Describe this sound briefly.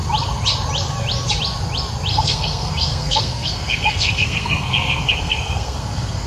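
Outdoor ambience.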